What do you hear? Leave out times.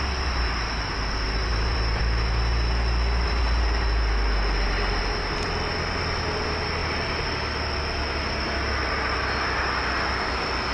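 Boeing 737-400 freighter's CFM56 jet engines during the landing rollout.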